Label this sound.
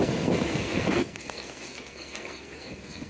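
bird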